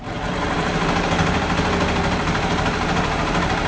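Serger (overlock sewing machine) starting up just after the start and running steadily at speed as it stitches a seam on fabric.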